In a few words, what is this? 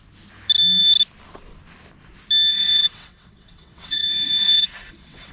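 metal detector pinpointer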